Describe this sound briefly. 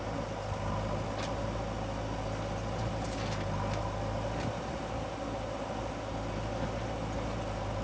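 Diesel engines of a backhoe loader and tractor running steadily through a mud-loading job.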